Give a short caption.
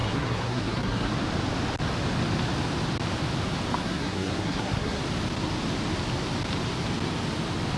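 Steady rushing splash of a large fountain's falling water, with cars passing on the road.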